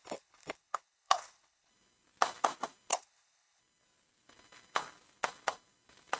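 Pen tip tapping and scraping on the glass of an interactive touchscreen board while words are handwritten, in short irregular clusters of clicks with pauses between.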